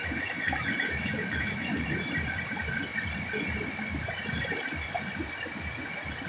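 Fast-flowing muddy river rushing over rocks in a steady, continuous wash of water, with a steady high-pitched ringing drone in the background.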